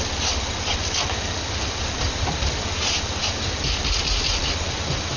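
Paintbrush working wet acrylic paint on a board: faint scattered scratchy strokes and taps, with a short cluster of louder bumps and scrapes about three and a half seconds in, over a faint steady hum.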